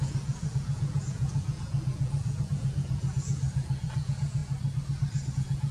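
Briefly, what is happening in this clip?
A small engine idling nearby, a steady low drone with a fast, even throb.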